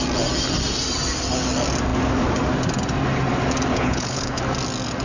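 Fishing reel's drag clicking in a fast ratchet as a hooked salmon strips line off it, over the steady hum of the boat's engine. The run eases about one and a half seconds in, and the clicking then comes in short spurts.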